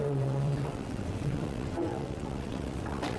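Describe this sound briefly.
Steady low hum and rumble of room noise.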